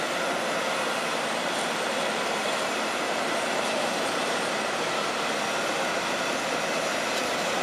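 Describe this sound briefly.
Diesel engines and hydraulics of a Volvo EC240C crawler excavator and a Caterpillar wheel loader running steadily while the excavator dumps soil into the loader's bucket.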